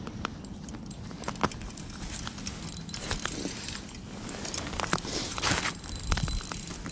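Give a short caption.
Irregular light knocks, scuffs and rustling of handling noise on the ice: boots, clothing and fishing gear being moved while playing a hooked fish.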